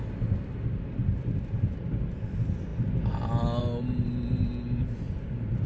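Steady low rumble of a car's engine and tyres heard from inside the moving car, with a brief voice-like sound, such as a groan or hum, about three and a half seconds in.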